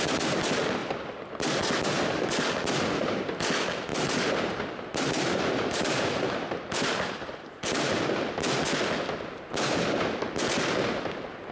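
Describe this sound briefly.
Three Blackboxx "Schwarze Witwe" (Black Widow) firework batteries chained together by fuse, firing.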